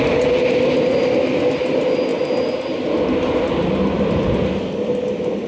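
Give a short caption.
LNER InterCity 225 train of Mark 4 coaches rolling slowly along the platform: a steady electric hum over the rumble of the coaches, fading steadily.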